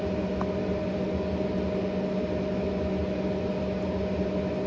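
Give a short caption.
A steady machine hum made of several fixed tones, running evenly throughout.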